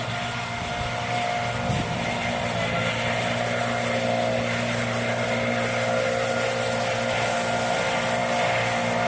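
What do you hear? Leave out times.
Stihl BR 600 backpack blower engine running steadily, blowing cut hay across a steep meadow.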